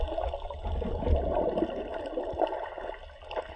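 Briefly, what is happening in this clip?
Water moving around an underwater camera: a low rumble with uneven thumps, gurgles and scattered small clicks and pops.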